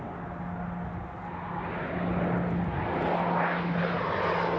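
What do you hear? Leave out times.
A fixed-wing aircraft flying past.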